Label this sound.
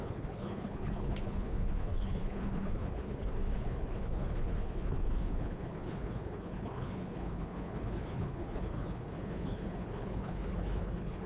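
ambient noise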